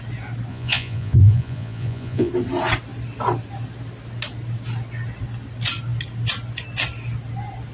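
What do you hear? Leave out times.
Scissors snipping crochet thread ends.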